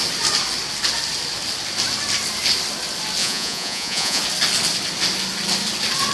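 Heavy rain falling in a steady hiss, with many separate drops splashing close by. A few short bird calls come through the rain.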